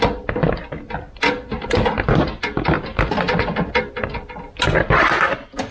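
Plastic power strip and smart plug being handled as the plug is pushed into an outlet on the strip: irregular clicks and knocks with cords rustling. A louder scraping rustle comes about four and a half seconds in.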